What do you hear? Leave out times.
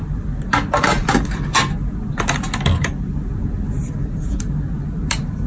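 Light plastic clicks and taps as a water brush and paintbrush are lifted out of the tray of a tin watercolor set.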